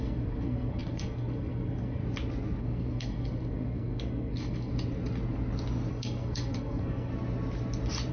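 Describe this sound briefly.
Artificial flower stems being handled and snipped with cutters: irregular sharp clicks and snips with a few short rustles, over a steady low hum.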